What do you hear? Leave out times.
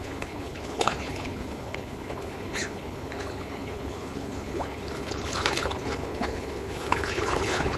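Steady low rumble of wind and water at the shoreline, with a few sharp clicks from the rod and reel as a small pollock is reeled in.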